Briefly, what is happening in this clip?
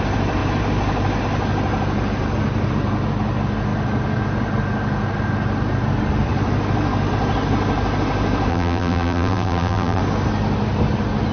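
BMW N62B48 4.8-litre V8 idling steadily.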